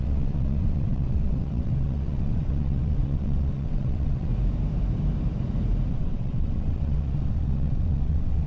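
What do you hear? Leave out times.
Steady low road and tyre rumble inside the cabin of a Toyota Prius hybrid car driving at speed on a road.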